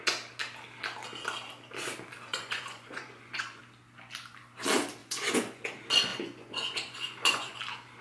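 Metal spoon clinking and scraping on a ceramic dessert plate in irregular short strokes, scooping up the last of a helping of apple pie, with the mouth sounds of eating between strokes.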